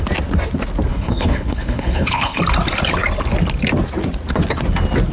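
Horse-drawn carriage on the move: horses' hooves clip-clopping in irregular knocks over the carriage's steady low rumble.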